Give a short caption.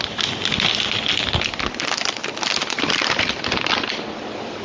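Plastic-foil sachet of matcha latte powder crinkling and crackling as it is squeezed and handled in the hand, in irregular sharp crackles.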